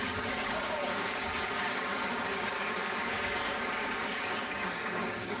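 Theatre audience applauding, a steady spread of clapping that tails off near the end.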